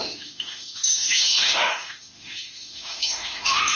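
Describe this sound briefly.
Moong dal kachoris deep-frying in hot oil on a low flame: a steady sizzle with irregular crackles, a few of them louder.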